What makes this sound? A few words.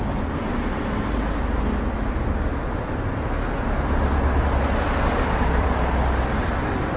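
road traffic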